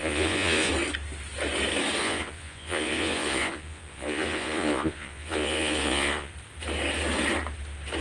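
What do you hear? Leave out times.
Cow being milked by hand into a plastic bucket.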